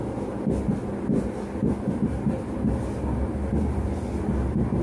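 Marker pen writing on a whiteboard: a run of short, faint strokes, two or three a second.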